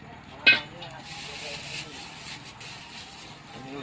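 A metal ladle strikes a steel wok once with a sharp clank about a second in. Under it runs a steady low hum, with a faint hiss from the hot wok after the strike.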